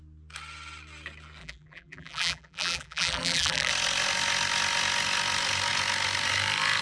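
Cordless drill driving a long Ledger Lok structural screw through a wooden leg into the bed frame. A few short bursts come first, then about four seconds of steady driving that opens with a rising whine and cuts off suddenly, followed by one brief click.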